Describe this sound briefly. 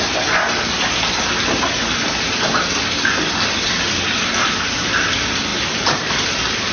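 A thin stream of water pouring steadily into a plastic stock tub full of water, with splashing from Asian small-clawed otters swimming and playing in it.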